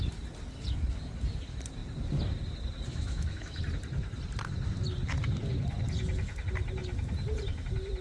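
Outdoor ambience on a walk: a low, uneven rumble of wind on the microphone, scattered bird chirps, and a faint steady high insect drone. From about halfway on, a series of short low calls repeats about twice a second.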